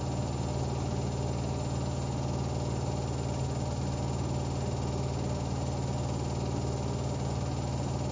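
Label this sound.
washing machine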